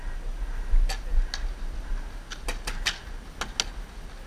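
Paintball markers firing: about seven sharp, irregular pops, bunched between about one and four seconds in, over a low rumble.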